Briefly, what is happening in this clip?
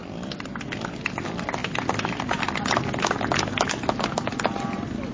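Outdoor crowd ambience: distant voices over a steady wind-like rush.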